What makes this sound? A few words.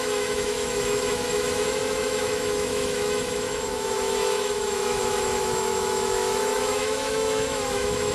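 quadcopter motors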